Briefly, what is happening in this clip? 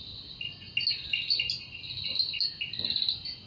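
Insects calling in chorus.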